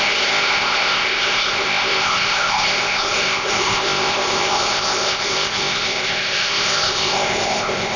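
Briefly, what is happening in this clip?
Car engine held at high, steady revs while its tyres spin in a smoky burnout donut, with the hiss and screech of the spinning tyres over it.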